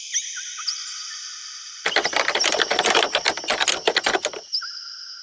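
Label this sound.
keyboard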